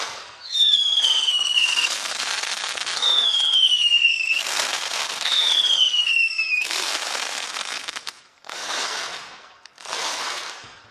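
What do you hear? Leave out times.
Fireworks.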